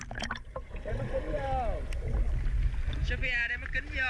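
Pool water sloshing and splashing against a waterproof camera held at the surface, giving a heavy low rumble. A child's voice calls out with a falling pitch about one and a half seconds in, and voices come again near the end.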